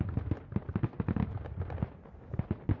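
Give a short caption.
Distant fireworks display: a rapid, irregular series of sharp bangs from bursting shells, starting a moment in.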